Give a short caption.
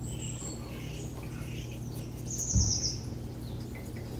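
Recorded winter morning birdsong laid in as background: several small birds chirping.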